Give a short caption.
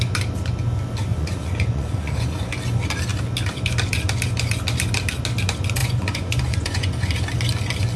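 A small utensil whisking flour into broth in a plastic measuring cup, dissolving it into a thickening slurry.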